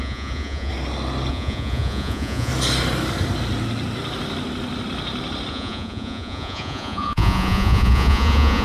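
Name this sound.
bulldozer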